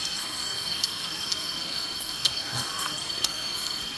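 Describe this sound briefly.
A steady chorus of insects chirping and trilling, holding several high unbroken tones, with short repeated chirps above them.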